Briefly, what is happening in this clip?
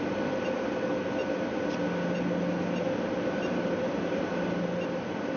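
Steady mechanical hum and hiss with a constant high whine.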